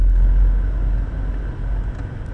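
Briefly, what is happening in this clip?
Car engine and road noise heard from inside the cabin while driving in city traffic.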